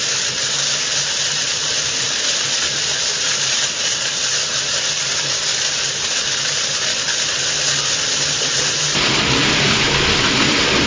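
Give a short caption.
Twin-shaft shredder's cutter discs running and tearing up aluminium kitchen foil: a steady machine hum under a crinkling hiss.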